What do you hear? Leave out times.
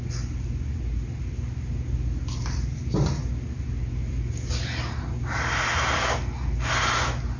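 A person blowing hard by mouth onto wet acrylic paint, a dozen or so short puffs of breath that push the poured paint across the canvas.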